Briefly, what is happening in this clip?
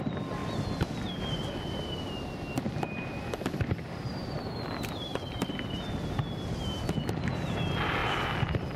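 Aerial fireworks bursting in a running series of sharp bangs.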